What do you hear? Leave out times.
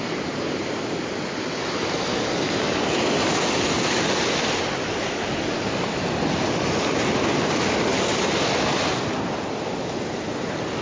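Ocean surf breaking and washing up a sandy beach.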